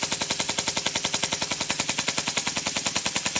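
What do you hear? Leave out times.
Model steam engine running fast on steam from its boiler, a rapid, even beat of exhaust chuffs at a steady speed throughout, with a throaty note from its modified piston body that now covers the ports completely.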